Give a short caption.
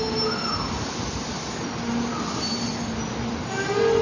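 700 Series Shinkansen train running into the platform and braking to a stop: a steady rushing noise that grows louder as it nears.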